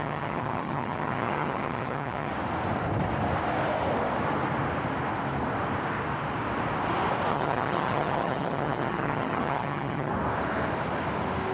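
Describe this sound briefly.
Continuous Autobahn traffic: vehicles passing at speed in both directions, the tyre and engine noise swelling and easing as they go by.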